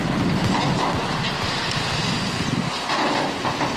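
John Deere tractor and high-sided OSG trailer coming along a rough field track: engine running with a low rumble and the empty-sounding trailer body rattling and clanking, with a couple of louder clanks near the end.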